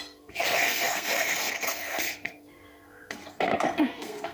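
Metal spatula scraping and stirring dry semolina around a metal kadhai as it is roasted in a little oil: a clink, then a long gritty scrape lasting about two seconds, then a few sharp knocks of utensil on pan about three and a half seconds in.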